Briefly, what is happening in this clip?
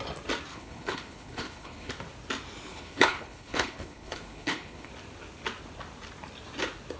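Eating with the hands from a ceramic plate: scattered small clicks and clinks of fingers, food and dishware.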